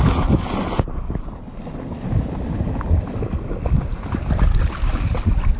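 Wind buffeting the microphone in a low rumble over shallow seawater lapping. About three and a half seconds in, a dog's paws splash through the shallow water for a couple of seconds.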